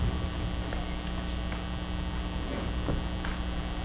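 Steady electrical mains hum, a low drone with a few higher buzzing overtones, with a few faint ticks over it.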